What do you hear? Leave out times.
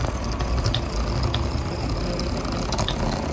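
Two model locomotive chassis with coreless motors creeping along the track at a low speed step, their drivetrains making a faint running hum with a few light, irregular clicks.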